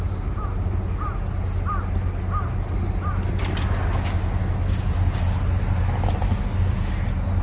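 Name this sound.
insects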